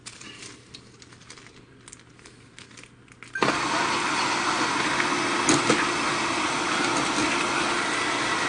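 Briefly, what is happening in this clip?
MAMIBOT robot vacuum cleaner switched on for a test run after reassembly.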